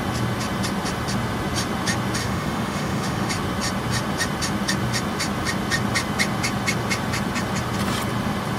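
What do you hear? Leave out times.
Copic Sketch marker's brush nib stroking back and forth on smooth blending card while colouring.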